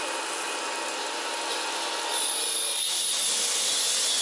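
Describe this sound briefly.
Kärcher K2 Compact electric pressure washer.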